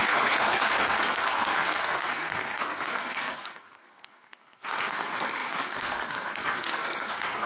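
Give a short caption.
Audience applause in a hall, heard over video-call audio.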